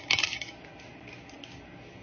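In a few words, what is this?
makeup containers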